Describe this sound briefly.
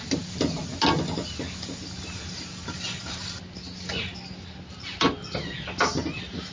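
A wooden spatula scraping and knocking against a steel kadhai as ground peanuts are stirred into sugar syrup, with a few sharp knocks.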